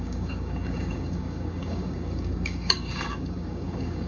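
Utensil clinking and scraping on a plate, with one sharp clink about three seconds in, over a steady low hum.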